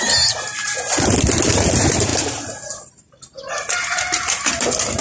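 Homing pigeons cooing in a loft, with many scattered sharp clicks throughout. The sound drops away almost completely for a moment about two and a half seconds in.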